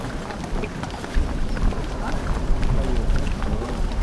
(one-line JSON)
{"title": "Trakai Historical National Park, Trakai, Lithuania - Boats", "date": "2011-08-06 10:09:00", "latitude": "54.65", "longitude": "24.93", "altitude": "145", "timezone": "Europe/Vilnius"}